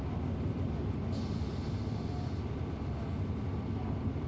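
NABI 40-SFW transit bus's Cummins ISL9 inline-six diesel running steadily under way, heard from inside the bus. A brief hiss about a second in lasts roughly a second.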